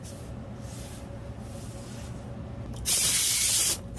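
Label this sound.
air blow gun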